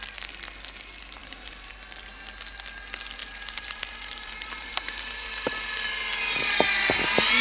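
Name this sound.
RC airplane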